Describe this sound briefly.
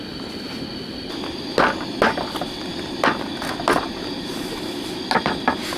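Camp gas stove burner running with a steady hiss and a faint high whistle under sharp clicks and clinks of plastic food containers and utensils being handled.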